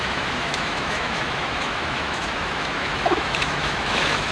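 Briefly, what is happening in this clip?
A steady outdoor hiss, like running water, with a few faint clicks and taps.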